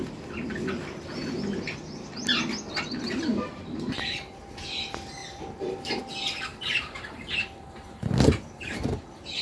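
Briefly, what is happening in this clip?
Budgerigars chattering in quick, short chirps and warbles.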